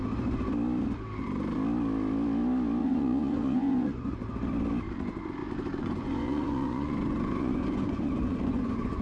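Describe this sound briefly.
Honda CR250R two-stroke single-cylinder dirt bike engine being ridden, its revs constantly rising and falling with the throttle. The revs dip briefly several times along the way.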